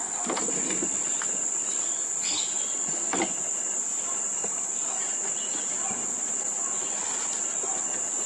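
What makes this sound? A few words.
insect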